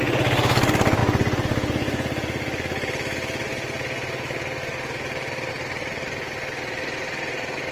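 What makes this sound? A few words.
vehicle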